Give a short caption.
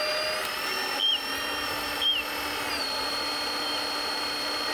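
Scale radio-controlled construction machine.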